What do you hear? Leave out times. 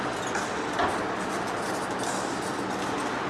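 Heavy-duty lathe running, turning a large forged steel rotor shaft, with a steady mechanical hum.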